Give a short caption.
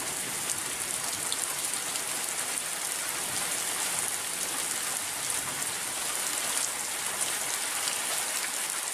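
Heavy thunderstorm rain falling steadily as a dense hiss.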